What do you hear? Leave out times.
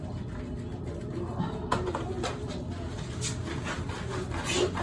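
Hands scrubbing shampoo lather into a wet dog's curly coat: soft wet rubbing and squishing.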